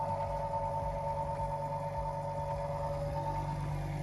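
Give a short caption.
Dalton all-stainless circular vibrating sieve running: a steady mechanical hum with a buzzing tone over it, unchanging throughout.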